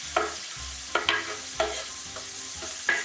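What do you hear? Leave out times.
Chopped onion sizzling in hot olive oil in a stainless-steel frying pan, a steady hiss, with about half a dozen sharp knocks and scrapes as a chef's knife pushes the onion off a wooden cutting board into the pan.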